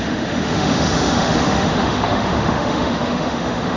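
Lorry engine running steadily as it pulls an empty trailer slowly round a tight corner, getting a little louder about a second in.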